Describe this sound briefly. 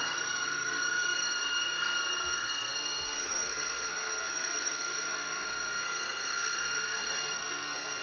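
A steady high-pitched whistle over a constant hiss of rushing air, holding one pitch throughout: air being forced through the fire-hydrant piping.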